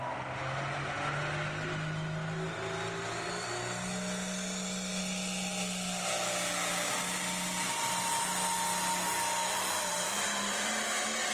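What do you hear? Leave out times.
Light pro stock pulling tractor's turbocharged diesel engine at full power under the load of the pulling sled.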